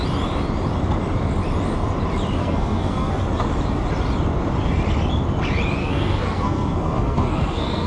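Radio-controlled model cars' motors whining in short rising and falling bursts as they accelerate and brake around a track, over a steady noisy rumble.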